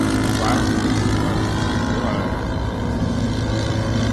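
NGH GF38 single-cylinder four-stroke gasoline engine of a radio-controlled model airplane in flight, giving a steady drone.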